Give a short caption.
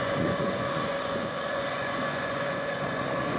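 Farm tractor's diesel engine running steadily under load as it tows a sack-laden trailer through a flooded paddy, with the tyres churning through water and mud.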